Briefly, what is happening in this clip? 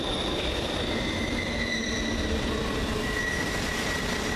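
Two long freight trains rolling past each other on a curve: a steady rumble of steel wheels on rail.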